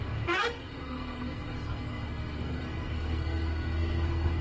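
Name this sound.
bus horn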